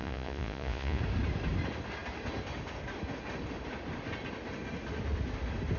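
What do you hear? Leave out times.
Long freight train of empty centre-beam flatcars rolling past, a steady low rumble with the wheels clicking over the rail joints.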